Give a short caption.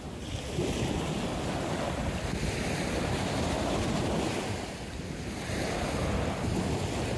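Small ocean waves washing onto the shore of a bay.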